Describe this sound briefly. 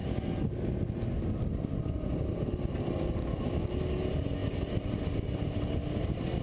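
Racing pickup truck's engine running hard on a dirt oval, heard from the truck's own bed, its pitch rising and falling with the throttle through the laps.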